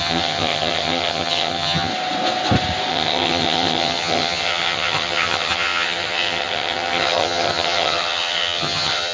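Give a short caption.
Electric pressure washer running.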